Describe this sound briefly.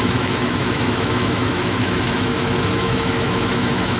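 Steady kitchen background noise: a low hum under an even hiss.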